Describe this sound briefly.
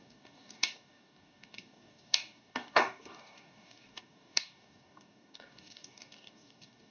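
Hands handling a Majorette diecast model car and its clear plastic packaging, working the car free of the rubber bands that hold it: scattered light rustling with a handful of sharp plastic and metal clicks.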